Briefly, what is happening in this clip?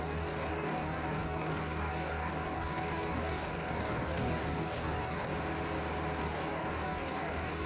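Engine of the machine powering a hydraulic auger bucket running steadily under load while the auger turns and pushes mulch out of its discharge tube.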